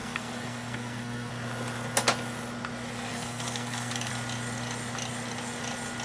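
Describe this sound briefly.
VCR transport of a Samsung DVD-V9800 DVD/VCR combo.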